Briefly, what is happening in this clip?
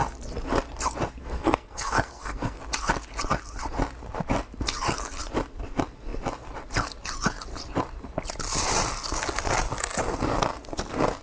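A person biting and chewing chunks of refrozen freezer-frost ice: a dense, irregular run of crisp crunches close on the microphone.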